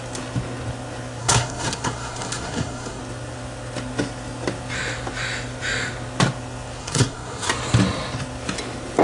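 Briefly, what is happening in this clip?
Small hand tools clicking and tapping on a camcorder circuit board as a capacitor is cut out and replaced.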